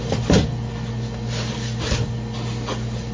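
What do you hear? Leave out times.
Kitchen handling noises while chicken is coated in breadcrumbs in a small bowl.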